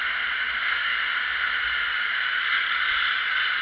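Steady rushing wind and road noise on the microphone of a motorcycle-mounted camera while riding at speed, with no clear engine note standing out.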